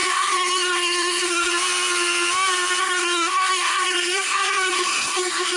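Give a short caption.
A handheld rotary tool runs at high speed with a steady whine, scrubbing rust off the steel housing and end cap of a car heater blower motor. Its pitch wavers as the bit bears on the metal.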